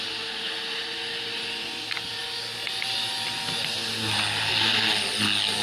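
Radio-controlled 3D helicopter flying aerobatics: a steady motor and rotor drone that grows louder and flutters with the blade whoosh in the second half as the model comes down low and close. A few sharp clicks in the first half.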